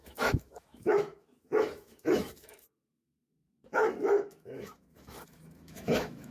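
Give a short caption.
A brown-and-tan Doberman pinscher barking repeatedly, about a dozen short separate barks.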